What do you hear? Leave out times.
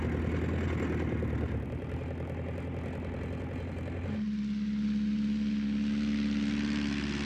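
The RC Tiger Moth's de Havilland Gipsy Major engine sound, a steady propeller-aircraft drone in flight.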